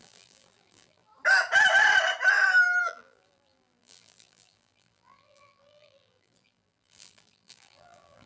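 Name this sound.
rooster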